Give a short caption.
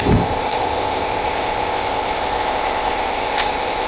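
A steady mechanical hum.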